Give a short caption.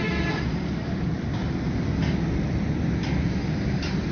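Steady rumble of busy road traffic, with auto-rickshaws, motorcycles and cars passing below.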